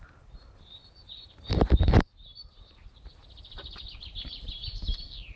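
A songbird singing: scattered chirps, then a long fast trill of repeated notes that drops in pitch at the end. About one and a half seconds in there is a short loud knock or bump, the loudest thing heard.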